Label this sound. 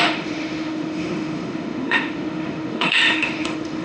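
glass and ice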